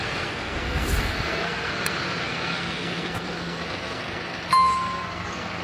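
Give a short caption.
Diesel engine of a Saritur bus running as it pulls into the bay.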